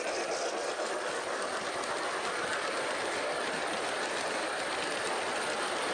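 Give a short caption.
A G gauge model freight train rolling along the layout track, its wheels clattering steadily on the rails.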